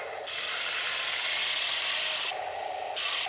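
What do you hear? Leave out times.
A remote-control Tiger I model tank's electric drive motors and gearboxes run with a continuous rasping, grinding whir as its tracks work through wet grass.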